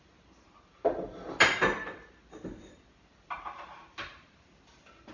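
Kitchenware knocking and clattering as things are rummaged out of a kitchen cupboard or drawer, where a wooden mortar and pestle is being fetched: about six separate knocks, the loudest about one and a half seconds in.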